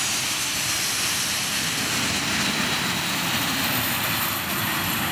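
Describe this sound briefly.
Boeing 737-900ER's CFM56 jet engines running loud and steady as the airliner rolls down the runway after landing.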